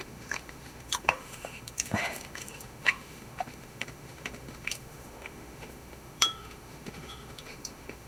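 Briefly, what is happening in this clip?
Soft, close-miked chewing and mouth clicks of someone eating bulgogi over rice.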